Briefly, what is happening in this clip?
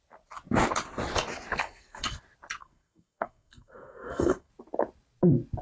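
Close-miked chewing of a mouthful of rice and chicken.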